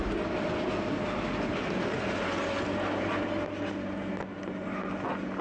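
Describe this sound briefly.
Truck running, heard from inside the cab.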